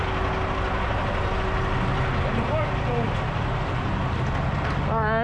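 Semi truck's diesel engine idling close by: a loud, steady low rumble that holds throughout, with brief voice fragments over it.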